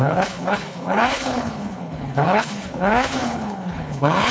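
Porsche Cayman engine revved in repeated quick blips through a homemade welded catback exhaust with new tips, the pitch rising and falling again several times.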